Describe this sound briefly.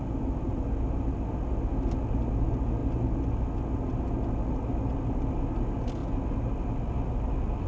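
Steady road and engine noise of a Mercedes-Benz car cruising at about 65 km/h, heard from inside the cabin.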